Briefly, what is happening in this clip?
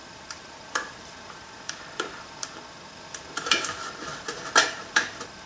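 Light scattered clicks and taps of a marker pen, a flexible ruler and fingers against the side of a thin metal 5-litre beer keg while a cutting line is drawn.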